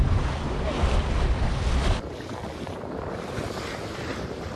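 Wind buffeting the microphone over water rushing along a sailing yacht's hull as she heels under sail. About two seconds in, this cuts off sharply to a quieter, steadier hiss of wind and waves on open water.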